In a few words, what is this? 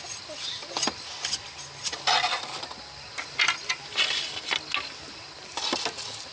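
bamboo slats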